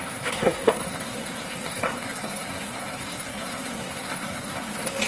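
Wood lathe running steadily, spinning an off-center goblet blank mounted on an off-center chuck, with a steady motor hum. A few brief clicks come about half a second to a second in, again at about two seconds, and near the end.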